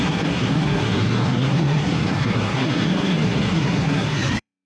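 Traffic noise in a stopped jam: motorcycle and car engines idling close by, with the hum of the street around them. The sound cuts off suddenly near the end.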